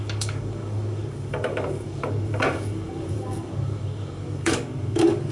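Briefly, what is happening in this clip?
A plastic slotted spoon scooping upma and knocking against the pan and a plastic plate: a handful of sharp knocks and scrapes.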